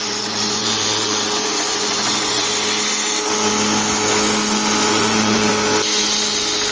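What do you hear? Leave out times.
2 HP VFD-driven 2x72" belt grinder running an 80-grit belt while an aluminium plate is ground against it: a steady motor hum under a hiss that shifts as the metal is worked, with a regular hammering knock each time a spot more than half a millimetre out hits the part.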